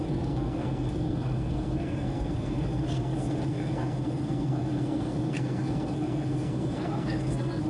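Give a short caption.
Steady cabin noise of a Boeing 757-200 in descent, heard from a window seat over the wing: the engines and the air rushing past make an even, unchanging roar, with a faint steady high whine above it.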